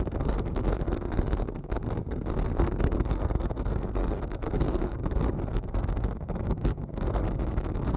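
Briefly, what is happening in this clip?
Road bicycle and its handlebar-mounted camera rattling and shaking as the tyres ride over cobblestones, a dense, continuous jolting noise mixed with wind rush on the microphone.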